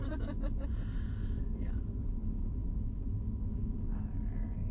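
Steady low rumble inside the cabin of a GMC Hummer EV driving over an off-road course, from the tyres and body on rough, wet ground, with no engine note from the electric drivetrain.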